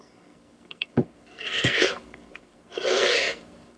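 OLFA rotary cutter rolling through layered cotton fabric against a ruler on a cutting mat, two rasping cutting strokes about a second apart, with a couple of light clicks just before.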